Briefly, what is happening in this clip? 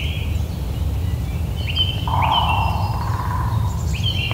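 Small woodland birds chirping and calling faintly in short scattered phrases, over a low steady background rumble and a few faint clicks.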